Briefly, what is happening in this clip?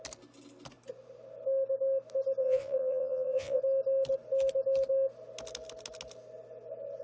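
Morse code (CW) from an Icom IC-756ProIII ham radio transceiver.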